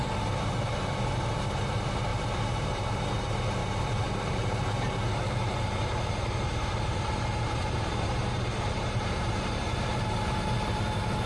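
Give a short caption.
Diesel engine of a mobile crane running steadily, a low, even hum, while the crane holds a wooden footbridge on its hook.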